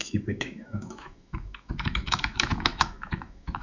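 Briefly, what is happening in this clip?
Typing on a computer keyboard.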